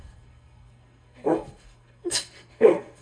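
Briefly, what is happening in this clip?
Husky barking in short, sharp barks, about seven at uneven intervals.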